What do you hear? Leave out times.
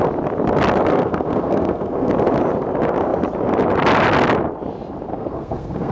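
Wind buffeting the microphone of a camera on a moving bicycle.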